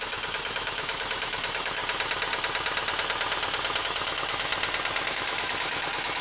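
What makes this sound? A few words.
car engine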